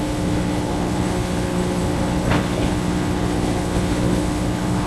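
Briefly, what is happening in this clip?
Steady electrical mains hum with a stack of overtones, unchanging in level throughout.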